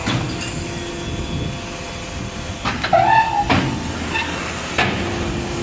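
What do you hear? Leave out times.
HBY4-10 automatic compressed earth brick machine running through its pressing cycle: a steady running hum broken by sharp metal knocks and clanks of the moving mould frame.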